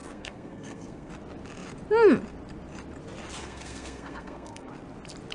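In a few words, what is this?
snack chewing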